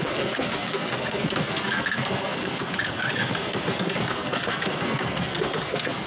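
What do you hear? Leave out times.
Miniature steam railway train running, heard from an open passenger coach.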